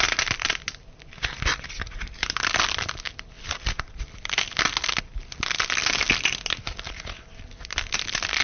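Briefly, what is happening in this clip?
Hard-dried clay crust on fruit-shaped modelling clay being squeezed and cracked by hand: repeated bursts of crackling and crunching as the thin shell breaks up over the soft clay inside.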